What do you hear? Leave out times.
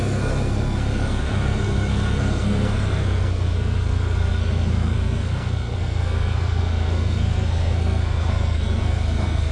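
TGB Blade 1000 quad's engine running continuously while riding on a gravel track, its pitch rising and falling gently with the throttle, over a steady rumble of tyre and road noise.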